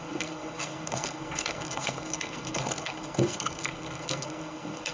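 Pencil scratching on paper as lines are drawn along a metal ruler, with irregular light clicks and taps as the ruler and pencil are handled on the drawing.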